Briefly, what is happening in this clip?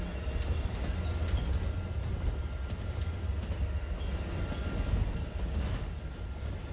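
Inside a moving city bus: a steady low rumble of engine and road noise, with a faint whine that fades in and out.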